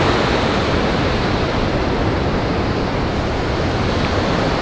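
Ocean surf breaking on a sandy beach, heard as a steady, even wash of noise.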